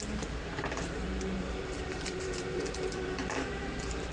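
Small clicks and taps of trading card boxes and packs being handled, with one sharp knock about three and a half seconds in.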